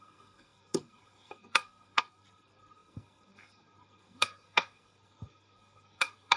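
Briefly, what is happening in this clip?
Sharp clicks, mostly in close pairs, as the volume knob of an amplifier speaker is turned back and forth, over a faint steady whine and low hum from the unit.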